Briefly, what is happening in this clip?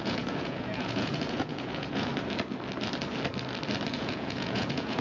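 Drag-race car engines revving hard and running.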